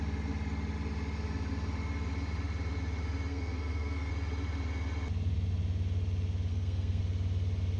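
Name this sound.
car engine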